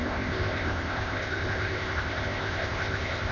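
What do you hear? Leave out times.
Scania tractor unit's diesel engine running steadily as the lorry drives slowly past at low speed.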